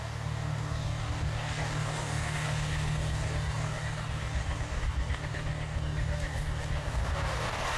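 Diesel engine of a Hitachi demolition excavator running steadily while its grapple tears at a brick and stone wall, with crunching and scraping of masonry. A loud crash of falling rubble comes near the end.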